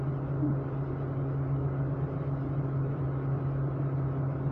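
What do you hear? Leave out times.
Window air conditioner running with a steady low hum.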